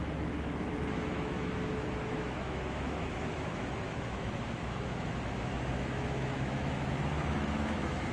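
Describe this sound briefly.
Steady road traffic noise with the hum of vehicle engines running.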